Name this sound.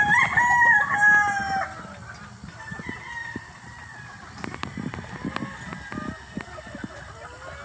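rooster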